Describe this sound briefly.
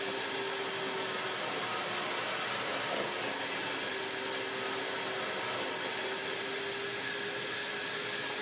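Vacmaster VQ607SFD stainless steel wet/dry vacuum with a 3-peak-horsepower motor, running steadily while its hose sucks water up out of a bucket. The motor noise stays even throughout, with a faint hum that wavers slightly in pitch.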